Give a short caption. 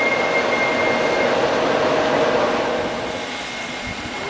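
Passenger coaches of an express train rolling past and braking to a stop.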